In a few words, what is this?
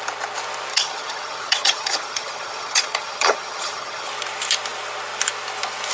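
ratchet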